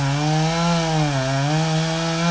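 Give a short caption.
Gas chainsaw running at high speed while cutting into a tree trunk. Its engine pitch dips briefly a few times as the chain bogs under load.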